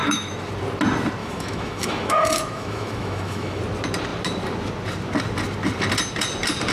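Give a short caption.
Steel parts of a bushing-press tool clinking as a cup-shaped mandrel and nut are fitted onto a threaded stud.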